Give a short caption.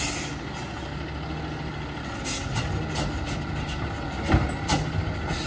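Automated side-loader garbage truck with a Pac Tech Bandit arm at work: steady diesel running with clanks and knocks from the arm and carts, and air-brake hiss.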